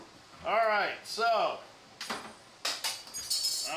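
Two short vocal sounds from a man, then sharp clicks and a high metallic clinking rattle in the last second and a half as the track saw is taken in hand on its aluminium guide rail. The saw's motor is not running.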